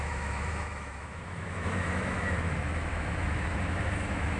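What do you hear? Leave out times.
Heavy loaded trucks' diesel engines labouring uphill at low speed, a loud, steady low engine note over the hiss of heavy rain and wet tyres.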